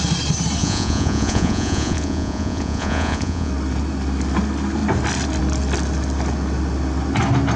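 Komatsu PC130F excavator's diesel engine running under load as the bucket digs into a tree stump's root ball, with roots cracking and splintering and soil breaking away. Sharp cracks come about five seconds in and again near the end.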